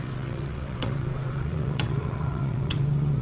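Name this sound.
branches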